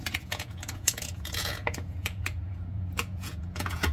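Quick, irregular clicks and taps of a plastic earphone case and in-ear earpieces being handled as an earpiece is taken out of the case, over a steady low hum.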